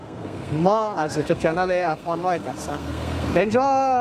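A man talking over street traffic, with a three-wheeled cargo motor rickshaw passing close by, its engine rumbling low under the voice near the end.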